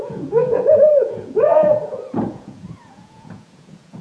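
A man laughing in high-pitched, squealing bursts, three of them, dying away about two and a half seconds in, followed by faint handling noise.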